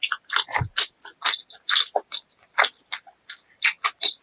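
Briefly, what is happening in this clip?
Close-miked chewing: a person eating with the mouth closed, heard as an uneven run of short clicks and smacks.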